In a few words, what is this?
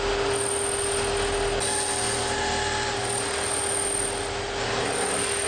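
drum sander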